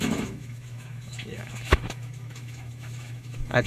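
Solar inverter running with a steady low hum, and one sharp click about two seconds in.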